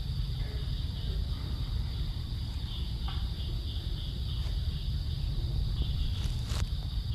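Insects chirring steadily, a high continuous band with a faint pulsing to it, over a low rumble. A few faint clicks come near the end.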